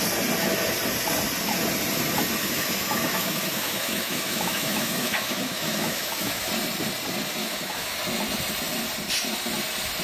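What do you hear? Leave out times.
GWR Castle class 4-6-0 steam locomotive 5029 Nunney Castle moving slowly, with a steady hiss of steam and a few sharp clanks.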